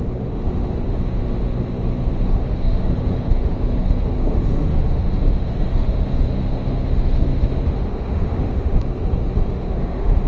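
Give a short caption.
Yamaha Tracer 9 GT's three-cylinder engine running at a steady cruising note while riding, with wind and road noise rushing over the microphone.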